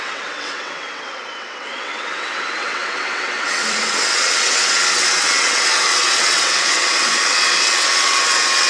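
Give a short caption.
Handheld angle grinder with an abrasive cutting disc cutting through a steel bar, with a high whine.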